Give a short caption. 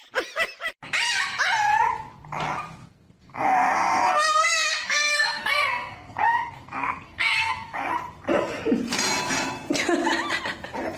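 A puppy yapping and whining in a string of high-pitched yips and whines.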